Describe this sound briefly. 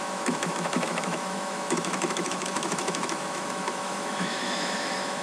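Scattered clicks of a computer mouse and keyboard.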